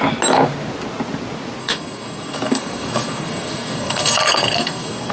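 Metal knocks and clinks as a Sturmey-Archer three-speed hub is handled and set into a steel bench vise: a loud knock about half a second in, a single sharp click near two seconds, and a short burst of ringing metallic clatter a little past four seconds.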